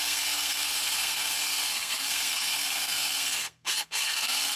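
Electric drill driving a long sheet-metal screw into a crankshaft oil seal, its motor running at a steady whine with a brief dip in pitch about two seconds in. It stops about three and a half seconds in, then gives two short trigger bursts at lower speed as the screw is set into the seal.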